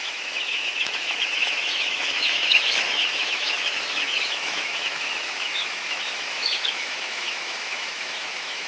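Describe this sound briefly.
A large flock of young chicks peeping all at once.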